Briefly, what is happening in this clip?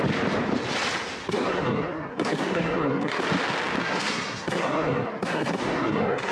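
Professional fireworks display: a rapid, continuous barrage of launches and shell bursts with hissing, crackling sparks.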